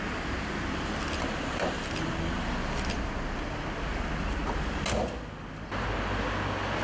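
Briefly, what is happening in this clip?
A car engine running amid steady street noise, broken by a few sharp knocks.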